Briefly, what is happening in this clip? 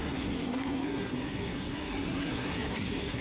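Passenger train running on the rails: a steady rumble of wheels and carriage with a few faint clicks.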